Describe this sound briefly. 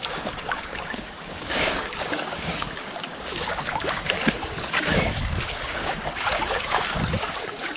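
Sea water splashing and sloshing against a camera held at the surface by a swimmer, with irregular splashes from swimming strokes and small waves.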